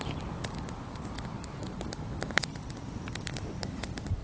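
Small campfire of twigs and branches crackling, with irregular sharp pops and snaps over a steady low hiss.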